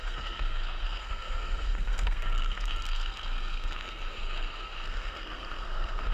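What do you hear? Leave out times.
Wind buffeting the microphone together with the rolling noise of a speed trike's wheels on asphalt at speed on a downhill run.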